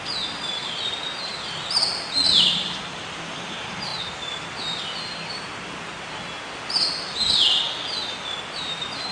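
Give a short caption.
A songbird singing.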